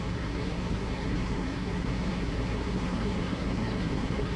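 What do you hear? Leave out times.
Chevrolet Prisma's dashboard air conditioning blowing steadily inside the cabin over the low rumble of the idling engine.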